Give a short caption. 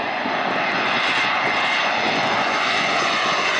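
Turkish Airlines Airbus A330 twin-engine jet on approach with gear down, flying low overhead. The jet engine noise builds steadily as it nears.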